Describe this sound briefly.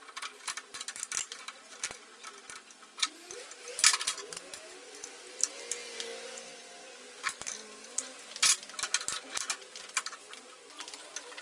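Scattered sharp metallic clicks and clanks from a manual tube bender and a steel tube as they are handled and the bend is pulled, coming in irregular clusters.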